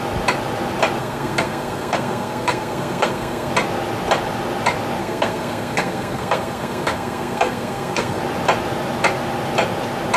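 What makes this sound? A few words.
wall clock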